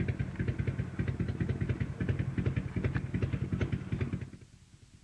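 Motorcycle engine idling with a quick, even beat, fading out near the end.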